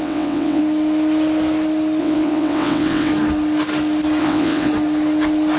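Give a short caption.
Vacuum cleaner running with a steady hum as its hose nozzle is worked over a dusty carpet-covered workbench.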